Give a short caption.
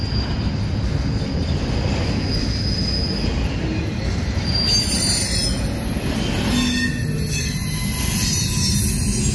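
Double-stack intermodal freight cars rolling past on steel wheels.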